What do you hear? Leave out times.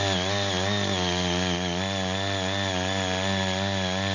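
Small engine of a CHING YEE CY80 mini walk-behind cultivator running steadily as its rotary tines till and weed the soil, its pitch wavering slightly.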